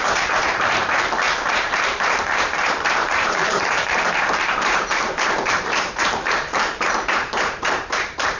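Audience applauding. The clapping is dense at first, then thins to separate claps in the second half and dies down near the end.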